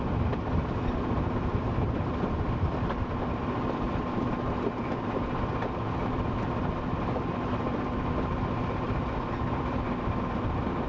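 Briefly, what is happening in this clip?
BR Class 14 diesel-hydraulic locomotive on the move, heard close alongside its engine compartment: the Paxman Ventura diesel engine runs with a steady drone and whine over the rumble of wheels on the rails.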